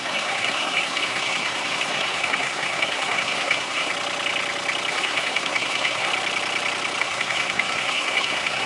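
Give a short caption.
John Deere compact tractor engine running steadily at idle.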